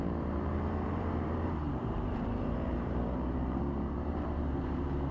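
BMW R1250GS boxer-twin engine running on the move over road noise. Its pitch slides gently down, then changes about two seconds in.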